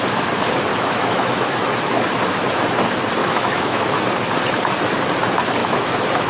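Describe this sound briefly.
Steady rain falling on leafy foliage, with a few louder single drops standing out.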